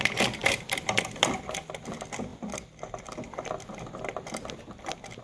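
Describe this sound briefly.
Small clicks, taps and rustles of pliers and hands bending copper wire ends around a wall switch's screw terminals.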